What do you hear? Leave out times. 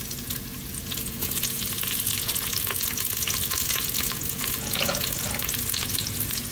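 Tempering seeds and garlic crackling and popping in hot oil in an Instant Pot's stainless steel inner pot.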